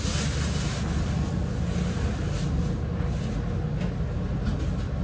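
A steady low rumble throughout, with soft rustling of fabric as a garment is handled and unfolded.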